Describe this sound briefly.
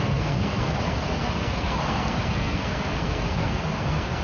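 Steady low rumble of idling vehicle engines and traffic, with faint indistinct voices.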